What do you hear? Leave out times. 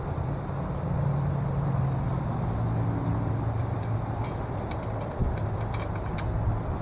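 Outdoor ambience: a steady background rumble of distant road traffic.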